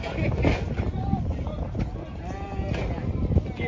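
Indistinct voices of people talking, over a low rumble of wind on the microphone.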